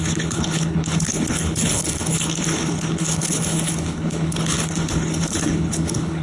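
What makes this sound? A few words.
wrapping paper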